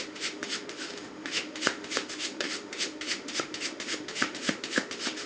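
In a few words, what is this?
playing cards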